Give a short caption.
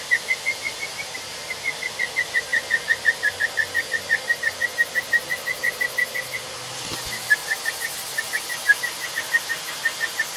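Mesh sanding sheet (Mirka Abranet) on a hand sanding block squeaking over car primer.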